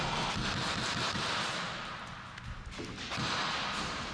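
Airsoft skirmish noise: a quick run of sharp taps in the first second and a half and a louder knock a little over three seconds in, typical of airsoft rifle shots and BBs striking a hand-held shield and plywood walls, over a steady hiss.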